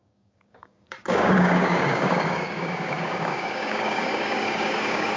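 Ninja food processor switched on after a couple of faint clicks, its motor starting about a second in and then running steadily as it purees strawberries and milk.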